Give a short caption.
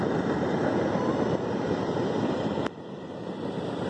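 Gas burner blowing a steady flame up into the envelope of a large fabric hot-air balloon to fill it with hot air, a loud even rushing.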